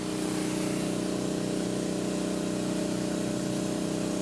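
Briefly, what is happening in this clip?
Champion 2800-watt inverter generator running steadily under the load of an RV's rooftop air conditioner, heard from about 25 feet away.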